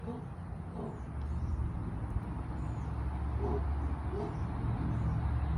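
A few faint, short hooting bird calls, in pairs about half a second in and again about three and a half seconds in, over a steady low rumble.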